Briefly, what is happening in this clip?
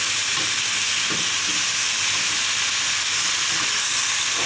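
Pieces of pork rib sizzling as they brown in a nonstick skillet, with clicks and scrapes of a plastic spatula turning them.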